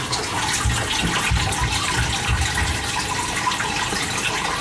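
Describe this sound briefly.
Steady trickle of running water.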